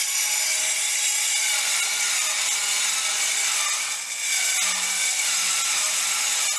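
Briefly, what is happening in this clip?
Cordless circular saw cutting through sheet steel, with a whine that climbs slightly in pitch as the blade settles into the cut.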